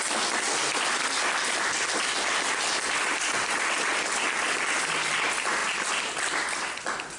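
Audience applauding: many hands clapping together in a steady, even patter that dies away near the end.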